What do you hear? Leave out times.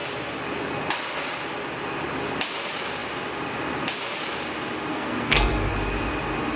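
Construction-site din fading in.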